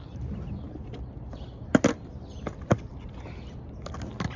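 A skateboard's deck and wheels knocking on asphalt as a rider shifts and rocks on the board: several sharp clacks, the loudest about two seconds in, over a low steady rumble.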